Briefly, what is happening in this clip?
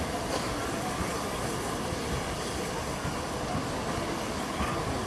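J15 0-6-0 steam locomotive rolling slowly tender-first, with a steady hiss of steam and a couple of faint clicks from the wheels on the rails.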